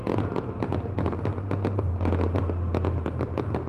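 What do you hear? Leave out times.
Fireworks going off.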